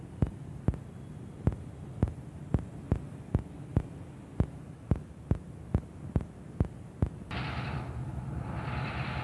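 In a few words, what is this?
locomotive engine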